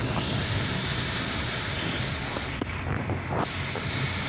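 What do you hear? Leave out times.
A vehicle driving through floodwater, heard from inside the cab: a steady rush and slosh of water against the vehicle over the running engine.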